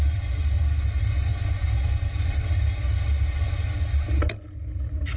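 Wind buffeting the microphone of a camera riding on a moving vehicle, with a steady high whine from the vehicle that cuts off with a click about four seconds in, leaving a quieter rumble and a few light clicks.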